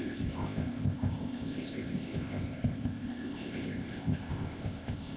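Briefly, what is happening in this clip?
Trenitalia Frecciargento electric passenger train passing close by at speed.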